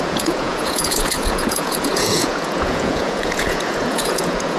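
Scattered small clicks and light metallic rattles as a freshly caught smallmouth bass and the spinner lure are handled, over the steady rush of a creek. A brief rustle about two seconds in.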